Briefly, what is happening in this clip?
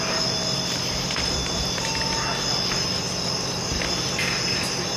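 Crickets chirring in a continuous high trill over a steady low hum.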